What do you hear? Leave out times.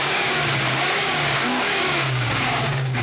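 1979 Pontiac Firebird engine, running on a newly fitted MSD Street Fire distributor.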